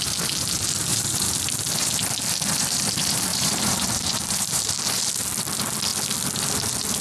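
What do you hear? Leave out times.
Water from a garden hose spraying onto a dry dirt lot: a steady hiss with the patter of many drops hitting the ground.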